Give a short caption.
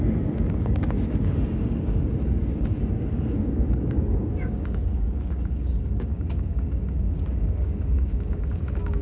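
Airbus A320 landing rollout heard from the cabin: a loud, steady low rumble of the engines and the wheels on the runway.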